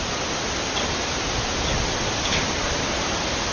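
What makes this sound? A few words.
water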